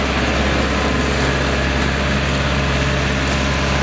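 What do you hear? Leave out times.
JCB 212S backhoe loader's diesel engine running, its pitch shifting a few times as the engine speed changes.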